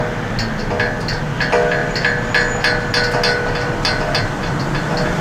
Utena, Lithuania, flag poles in wintery wind
Quarantine town. Winter and snow. Flag poles playing in the wind.